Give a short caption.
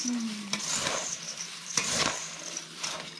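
Steel spoon stirring puffed rice (muri) mixed with chopped vegetables and sauce in a stainless steel bowl: irregular scrapes and clinks of spoon against bowl, with the rustle of the dry puffed rice.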